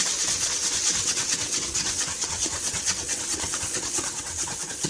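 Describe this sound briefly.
A plastic bottle of eggshells in brown sugar, yogurt drink and coconut water being shaken hard by hand: a fast, continuous rattle and slosh.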